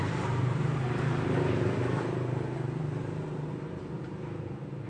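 A motor vehicle engine running steadily nearby. Its hum grows louder over the first two seconds, then slowly fades.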